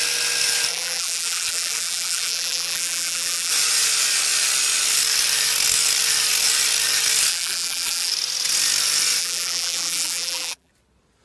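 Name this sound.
angle grinder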